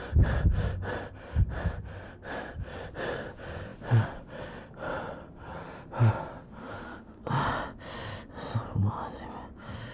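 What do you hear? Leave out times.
A man breathing hard close to the microphone: fast, ragged panting breaths, a few of them voiced gasps that fall in pitch.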